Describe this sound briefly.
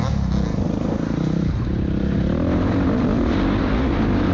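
Dirt bike engine running hard under load, its revs rising and falling repeatedly as the rider works the throttle.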